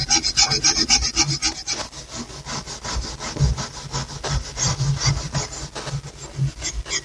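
Hand-held wire brush scrubbing rust off an old knife blade in quick back-and-forth scratching strokes, about five a second and briskest for the first two seconds, then softer and less regular.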